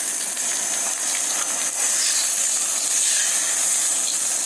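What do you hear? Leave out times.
A whole rainbow trout frying in a small non-stick pan on a Jetboil gas stove, sizzling steadily as its skin crisps, with a few light scrapes of a spatula in the pan.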